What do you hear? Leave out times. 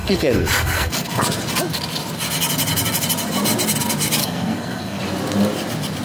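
Sandpaper rubbed back and forth by hand on the freshly cut end of an aluminium fork steerer tube, smoothing the cut.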